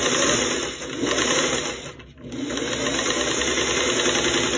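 Sewing machine running as it stitches a seam, with a short pause about two seconds in before it runs on again.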